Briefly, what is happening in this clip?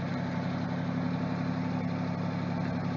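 Compact tractor's engine running steadily at low, even speed while it pulls a pipe-laying plough through turf.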